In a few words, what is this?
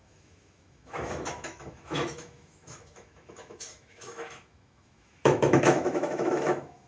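cart wheel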